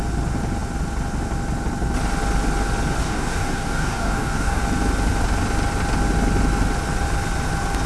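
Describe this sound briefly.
Helicopter engine and rotor noise: a steady low rumble with a steady whine.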